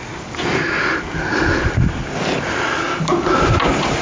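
A brown bear moving in straw against the metal bars of its cage: soft rustling, with a few sharp knocks about two seconds in and twice near the end.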